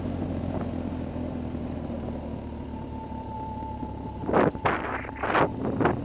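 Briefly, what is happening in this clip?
BMW R1200GS boxer-twin engine running low and steady as the motorcycle rolls slowly along a dirt road.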